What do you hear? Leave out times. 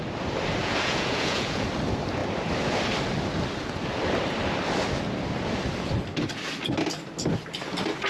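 Sea water rushing past the hull of a sailing yacht under way in an open-ocean swell, with wind.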